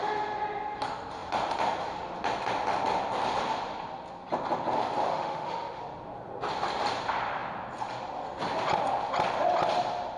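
Airsoft gunshots: two sharp cracks about half a second apart, then three more in quick succession a second later, over the scuffing and rustle of a player moving through plywood cover.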